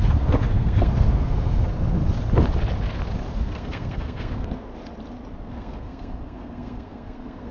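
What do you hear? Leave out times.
Wind buffeting an action camera's microphone while cycling, with road rumble from the bike.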